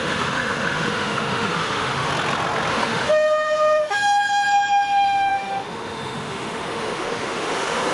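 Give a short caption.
A British Rail Class 37 diesel locomotive passes with its engine note falling.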